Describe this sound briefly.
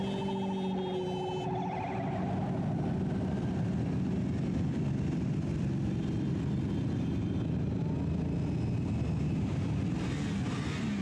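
Many motorcycle engines running together as a large column of motorbikes rides past, a dense steady rumble.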